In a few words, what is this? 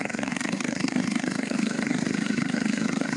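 snowblower engine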